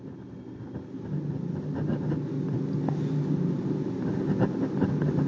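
A steady low rumble like a motor running, growing louder over the first two seconds and then holding, with a few faint clicks.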